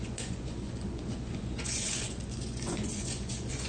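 Paper-backed iron-on hem tape being pulled off its roll and laid along a sweater hem: a short, quiet tearing rustle about two seconds in, with a single click near the start and lighter rustles of tape and knit fabric after it.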